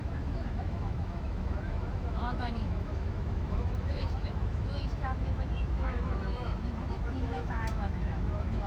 Soundscapes > Urban
AMB-BusInterior,Engine,Walla-Pokhara,Nepal-16Jul2025-0944H
Interior sound of a long distance bus on a highway road in Nepal. Recorded with iPhone 14 Pro internal microphone.